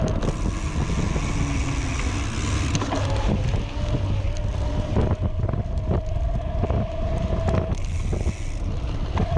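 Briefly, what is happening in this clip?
Wind buffeting the action-camera microphone as a heavy rumble, with an electric mountain bike's motor whining steadily under pedal assist and cutting out several times. Knobby tyres and the bike rattle with short clicks over the dirt trail.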